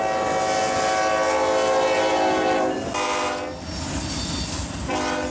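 Diesel locomotive air horn on the Norfolk Southern Central of Georgia heritage unit, sounded as the train passes close by over clattering wheels. A long blast drops in pitch as the lead unit goes past. Then comes a short blast, and another long one starts near the end: the grade-crossing signal.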